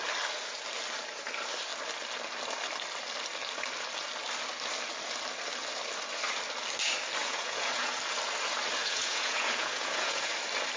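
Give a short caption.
Creamy rosé tteokbokki sauce bubbling and sizzling in a nonstick frying pan, with a wooden spatula stirring through the rice cakes and noodles and scraping the pan in sharp clicks now and then.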